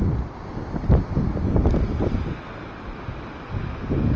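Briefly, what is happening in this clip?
Wind buffeting the phone's microphone: a low rumbling noise that swells in gusts several times.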